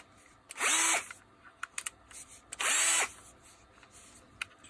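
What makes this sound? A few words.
cordless drill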